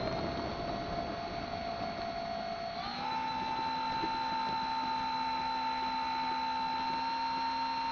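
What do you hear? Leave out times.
Radio-controlled model airplane's motor and propeller whining as it taxis over grass, picked up by a camera on the plane.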